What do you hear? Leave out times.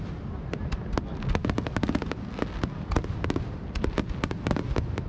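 A fireworks display going off.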